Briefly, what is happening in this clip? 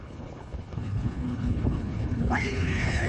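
Motor traffic running along a city street, with wind on the microphone.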